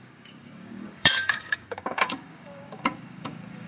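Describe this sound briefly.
Metal clinks and knocks of a lug wrench on a car's wheel nuts.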